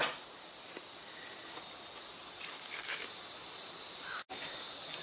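A steady, high insect drone, with faint rustling and a sharp click as the backing is peeled off an adhesive foam strip and the strip is handled against a plastic snorkel. The sound cuts out for an instant near the end.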